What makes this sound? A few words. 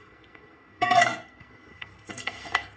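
bowl and packet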